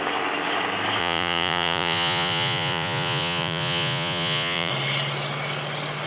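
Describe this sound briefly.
An AAV7 amphibious assault vehicle's diesel engine is running hard under load as the tracked vehicle climbs up the beach close by, its tracks churning through the sand.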